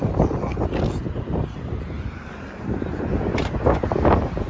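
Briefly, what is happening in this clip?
Wind buffeting a phone microphone outdoors, a rough, uneven rumble with handling noise.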